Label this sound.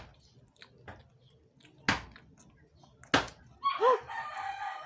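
rooster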